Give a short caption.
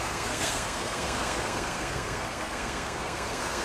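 Steady rushing noise of wind and harbour water, an even hiss with no distinct events.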